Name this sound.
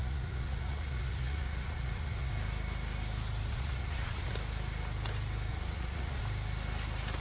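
sprayer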